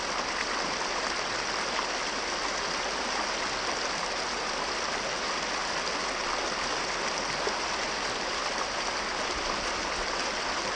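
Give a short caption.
Small rocky brook running over a riffle: a steady rush of water with no breaks.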